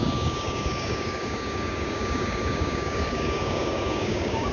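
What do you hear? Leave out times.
Steady rushing roar of water pouring over a dam spillway, loud enough to swamp the microphone. A thin whistle-like tone wanders in pitch over it.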